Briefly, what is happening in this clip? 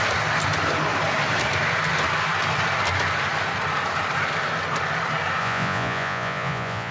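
HO-scale model train running past on the track: the locomotive's motor hums and the wheels rumble with scattered clicks over the rail joints. It grows louder as the train passes.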